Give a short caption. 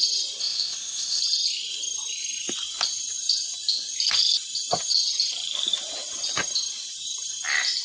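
Night chorus of crickets and other insects, a steady high-pitched trill with an evenly pulsed buzz. Scattered sharp snaps and rustles of footsteps and brushing through grass and undergrowth run through it.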